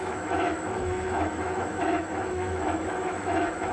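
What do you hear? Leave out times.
Gack metal shaper running under power, its ram stroking back and forth in an even rhythm as the tool cuts the finishing passes of a 3 mm keyway in a helical gear's bore.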